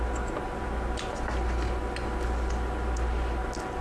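A few faint, scattered clicks and ticks as the fire button of an aluminum Timesvape Dreamer mechanical vape mod is pressed and the mod is handled, over a steady low hum.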